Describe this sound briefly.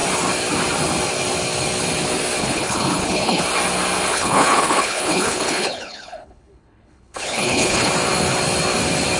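Pressure washer running and spraying water onto an alloy wheel, rinsing off iron-removing wheel cleaner. It comes in three bursts that start and stop abruptly.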